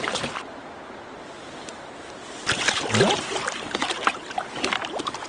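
Water splashing and sloshing as a trout is released from a landing net into a flowing river, over the steady rush of the current. The splashing is busiest from about two and a half seconds in.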